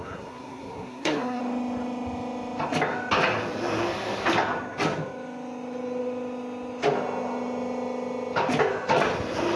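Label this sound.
brick machine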